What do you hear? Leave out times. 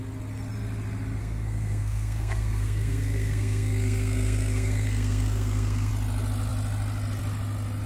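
Diesel engines running steadily: a Swaraj 744FE tractor and a Hyundai excavator loading soil into its trolley.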